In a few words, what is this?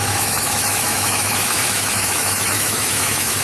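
frying pan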